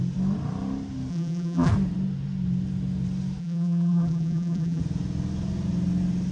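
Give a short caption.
Dodge Challenger R/T's 5.7-litre Hemi V8 heard from inside the cabin, pulling the car up from about 24 to 37 mph.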